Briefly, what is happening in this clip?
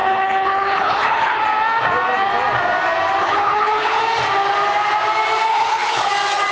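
Single-seater race car engine at high revs, its note climbing slowly as it approaches.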